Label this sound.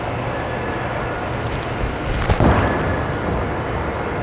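bowling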